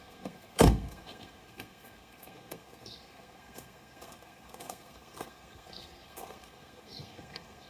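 A single loud thump about half a second in, then scattered light clicks and knocks, with a few faint short high chirps now and then.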